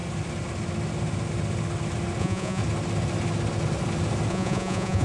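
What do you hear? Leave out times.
Bakhsish 930 combine harvester running while it cuts wheat.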